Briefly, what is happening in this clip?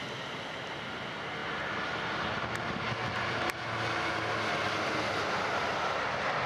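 Siemens Desiro Class 350 electric multiple unit accelerating away, its traction motors whining in several rising tones over wheel and rail noise.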